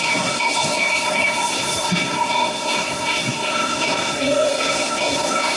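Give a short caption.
Steam locomotive's chime whistle, a chord of several notes, blown in a series of blasts.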